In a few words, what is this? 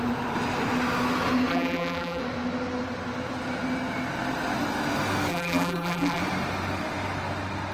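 fire truck siren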